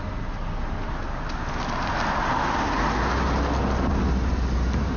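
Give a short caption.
A car passing by.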